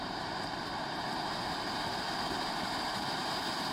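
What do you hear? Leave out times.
Large matka anar (clay-pot fountain firework) spraying sparks with a steady hissing rush.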